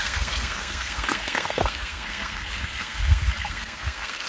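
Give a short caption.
A small canyon waterfall running steadily as a thin stream over bedrock and splashing into rocky pools, a continuous hiss of water.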